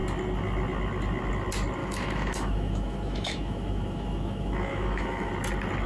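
Small electric motor of an OO gauge model Class 47 locomotive running slowly with a faint steady hum as it uncouples from its tanker wagons, with a handful of sharp clicks scattered through it.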